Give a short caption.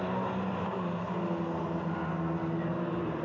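Several Lightning Rods stock cars racing round the oval together, their engines held at high revs, with the pitch rising and falling as they lap past.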